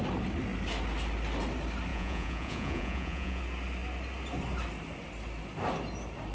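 Heavy truck's diesel engine running at low revs as it drives off a ferry, a loud deep rumble that eases off about four and a half seconds in.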